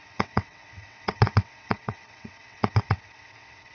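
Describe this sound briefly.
Sharp, irregular clicks, often in quick pairs or small clusters, from the input device used to hand-write letters on a computer screen, over a faint steady hum.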